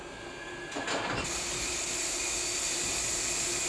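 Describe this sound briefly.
Subway train running along the track: a steady low rumble with a faint steady tone.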